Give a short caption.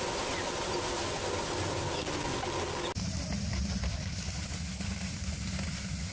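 Mudskippers sizzling as they pan-fry in oil in a wok, with scattered crackles.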